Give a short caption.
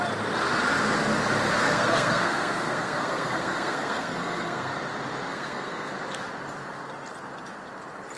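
Road traffic.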